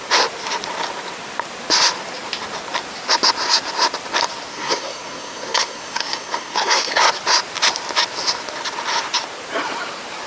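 Soft, irregular footsteps with rustling and scraping as someone walks slowly through the rooms, a few sharp ticks standing out, then it goes quiet near the end.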